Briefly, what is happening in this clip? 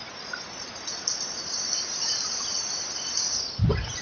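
Heavy rain falling steadily, a constant high hiss.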